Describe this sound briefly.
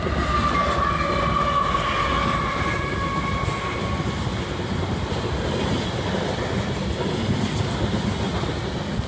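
BNSF oil train of tank cars rolling past, a steady rumble and clatter of steel wheels on the rails.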